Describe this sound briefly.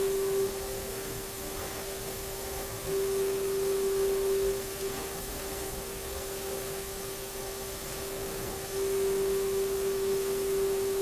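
A steady pure test tone, a little under 400 Hz, played by a speaker sealed in a thin, foam-lined sheet-metal box.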